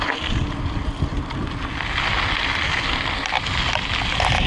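Wind rushing over the microphone and bicycle tyres rolling on a gravel path while riding an electric bicycle, with scattered clicks and rattles from the gravel and the bike, more of them near the end.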